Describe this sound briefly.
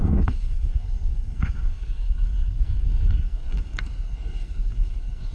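Wind buffeting the microphone with a low rumble aboard a Sonata 7 yacht sailing slowly in light wind.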